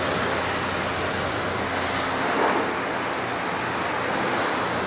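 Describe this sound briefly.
Pressure-washer wand spraying a steady jet of water onto a car's windshield and hood, a continuous hiss with a faint low hum underneath. This is the rinse that spreads and sets a freshly applied spray-on coating maintenance sealant.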